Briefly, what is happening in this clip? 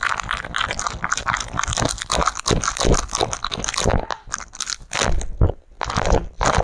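Close-miked crunchy crackling and clicking of a metal-tipped extraction tool picking and pressing at small mock acne pads on bubble wrap.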